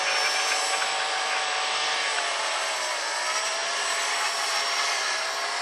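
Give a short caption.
Electric 450-size RC helicopter flying overhead: a steady whine from its motor and rotors, the pitch drifting up and down as it manoeuvres.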